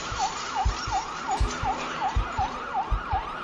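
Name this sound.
siren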